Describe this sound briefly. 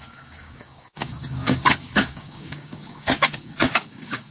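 Machete chopping green bamboo.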